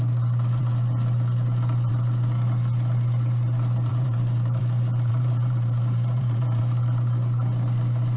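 Grindmaster 890-series coffee grinder motor running with a steady low hum while the burr-adjust screw is turned in. Near the end a loud, harsh chirping sets in, the sign that the burrs have just started to touch: the zero point for calibrating the grind.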